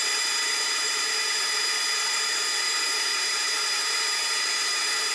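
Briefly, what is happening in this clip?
Small metal lathe running.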